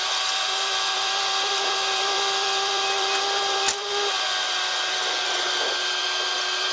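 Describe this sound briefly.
Bobcat T66 compact track loader running.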